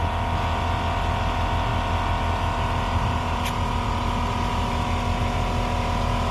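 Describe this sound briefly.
iKer dual-cylinder portable tire inflator running steadily while pumping up a car tire, its pistons beating a rapid, even pulse.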